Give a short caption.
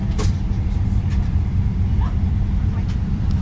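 Steady low rumble of an airliner cabin in flight, with a few short clicks and rustles of small items being handled.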